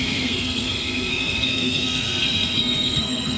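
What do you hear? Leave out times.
Double-deck electric commuter train rolling slowly past the platform, a low rumble growing louder.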